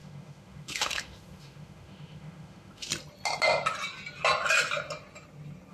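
Thick fenugreek-and-tamarind curry simmering in an open pan, bubbling and popping in a few short bursts, the loudest about three and a half and four and a half seconds in.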